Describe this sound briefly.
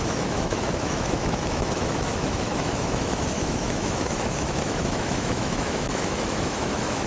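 Steady noise of a car driving along a road: tyres on the asphalt, engine and wind, holding an even level.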